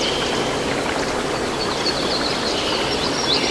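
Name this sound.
stream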